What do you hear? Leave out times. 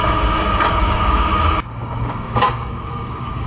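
Steady workshop hum with a few sharp knocks scattered through it.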